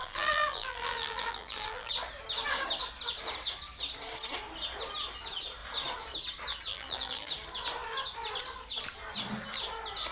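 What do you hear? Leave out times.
Rice noodles slurped and chewed from a bowl with chopsticks, in short noisy sucks, over a steady background of rapid high chirping.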